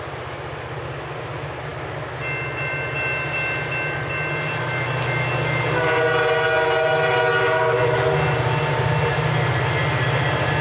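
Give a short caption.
Freight train led by EMD diesel locomotives sounding its horn for a grade crossing in the standard long-long-short-long pattern, over a steady low engine rumble that grows louder as it approaches.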